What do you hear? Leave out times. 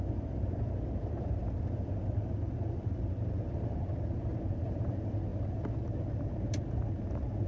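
Concrete mixer truck's diesel engine running with a steady deep rumble.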